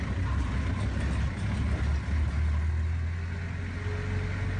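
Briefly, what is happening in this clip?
Vehicle engine running with a steady deep rumble, heard from inside the vehicle.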